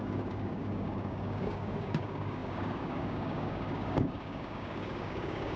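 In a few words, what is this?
truck door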